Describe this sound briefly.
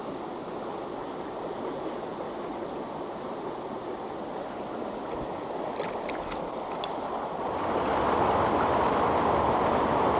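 Steady rush of a mountain stream running over rocks.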